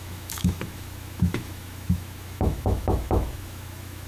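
Dull thuds about every three-quarters of a second, then four quick knocks on a door about two and a half seconds in.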